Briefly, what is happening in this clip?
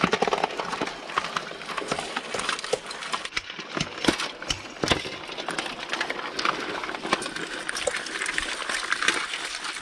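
A hammer cracking hermit crab shells on a concrete slab: a dense run of sharp cracks and crunches.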